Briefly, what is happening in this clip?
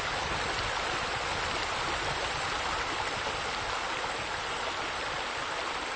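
Steady running water, like a stream or fountain flowing.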